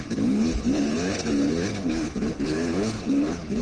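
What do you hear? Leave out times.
Yamaha YZ250 two-stroke dirt bike engine revving up and down over and over as it is ridden hard along a trail.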